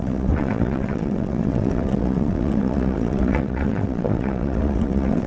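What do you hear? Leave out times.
Vintage electric tram running on street rails, heard from on board: a steady rolling noise of wheels and motor with frequent clicks and knocks from the wheels and car body.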